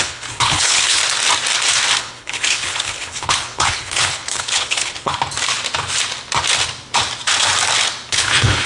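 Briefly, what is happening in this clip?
Parchment paper crinkling and rustling in irregular bursts as a sheet of dough is rolled up tightly on it.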